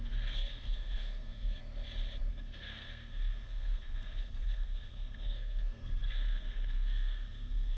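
BMW R1200 GS boxer-twin engine pulling at a steady low speed up a gravel road, with wind noise on the microphone.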